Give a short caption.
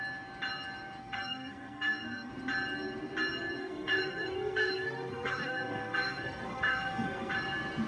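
Amtrak ACS-64 electric locomotive pulling out.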